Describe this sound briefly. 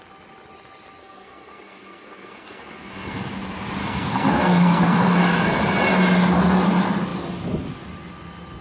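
NS Sprinter electric train passing through the level crossing.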